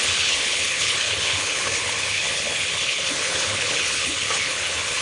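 Chicken pieces sizzling in hot oil and tomato masala in an aluminium pot as they are stirred and turned with a wooden spatula: a steady frying hiss, with a couple of light knocks near the end.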